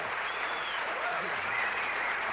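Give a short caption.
A large audience applauding and cheering. The clapping starts suddenly and keeps up steadily, with shouts and whistles rising over it.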